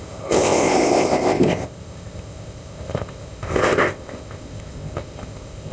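Slurping instant black-bean noodles straight from a paper cup. The first slurp starts about half a second in and lasts about a second; a second, shorter slurp comes about three and a half seconds in.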